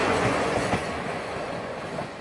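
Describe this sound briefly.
Long freight train of hopper wagons rolling past.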